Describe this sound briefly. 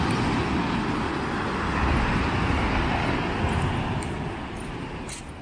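Wind buffeting the microphone over the wash of breaking surf.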